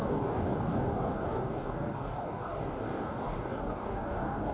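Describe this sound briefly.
Loud jet noise from an F-22 Raptor's twin engines as it climbs away after takeoff.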